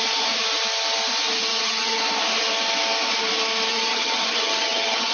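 A hydraulic tyre-cutting machine running, loud and steady. It has a pitched hum that breaks off and comes back roughly once a second.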